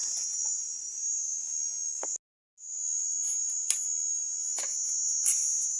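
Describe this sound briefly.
A steady, shrill chorus of insects chirring high in pitch.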